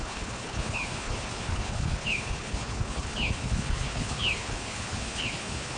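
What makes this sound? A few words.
bird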